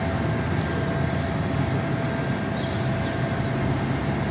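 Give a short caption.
Outdoor ambience: a steady low rumble of background noise, with small birds chirping high and rapidly through much of it.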